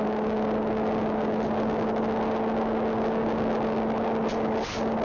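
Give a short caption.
Engine of a radio-controlled model Spitfire running at a steady high pitch, heard as a constant drone with a hissing edge, with a couple of brief crackles.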